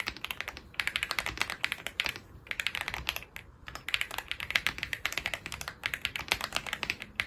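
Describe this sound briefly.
Fast typing on a TN80 mechanical keyboard fitted with factory-lubed Leobog Greywood V3 linear switches and full foam dampening. Rapid runs of keystrokes come in bursts with brief pauses between them.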